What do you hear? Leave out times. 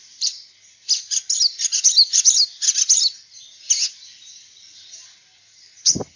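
Sogon songbird singing: rapid high chirps and trills in bursts.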